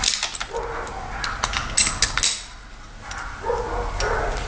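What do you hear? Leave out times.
Steel ball bearing being pried apart with locking pliers: irregular sharp metal clicks, clinks and rattles as the steel cage around the balls is worked loose and pulled out.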